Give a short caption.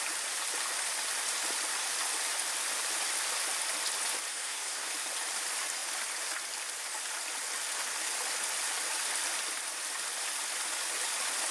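Rainwater pouring steadily from a PVC downpipe into a mesh-covered concrete tank, splashing onto the water, with rain falling all around.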